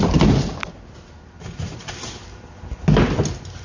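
Shipping box for a steel bumper being opened and handled: a dull knock about half a second in, a louder thump about three seconds in, and light rustling between them.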